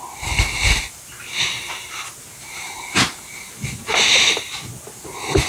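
Electrochemical etcher's pad touched again and again to the stencil on a steel knife blade, each touch giving a short, faint buzzing hiss as the DC current etches the logo, about one every second or two. Two sharp clicks fall in between, the second, a little past halfway, the loudest sound.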